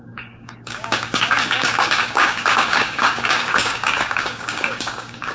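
Audience clapping, starting about half a second in and fading toward the end.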